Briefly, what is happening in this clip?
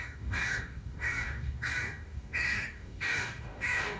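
A bird calling faintly over and over.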